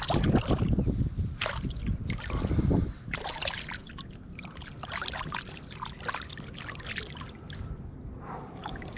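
A hooked pompano thrashing and splashing at the water's surface as it is landed, loudest for about the first three seconds. Then lighter, scattered splashes as a hand reaches in and grabs the fish.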